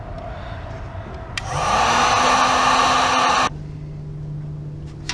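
Handheld electric heat gun switched on with a click, its fan spinning up and blowing steadily for about two seconds onto a wire repair, then cut off suddenly.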